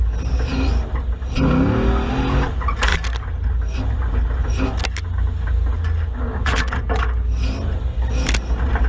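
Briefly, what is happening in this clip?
Off-road four-wheel-drive competition vehicle's engine running with a heavy steady rumble as it drives over a rough, wet bush track, with frequent sharp knocks and scrapes as it bounces along.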